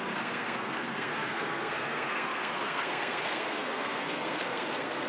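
Steady, loud jet noise from Frecce Tricolori Aermacchi MB-339 jets flying past in formation.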